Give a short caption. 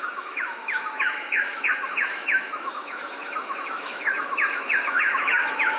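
Tropical forest ambience.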